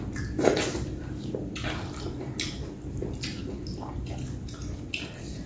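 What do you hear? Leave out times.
Mouth sounds of a person eating noodle soup: wet chewing and lip smacks as scattered soft clicks.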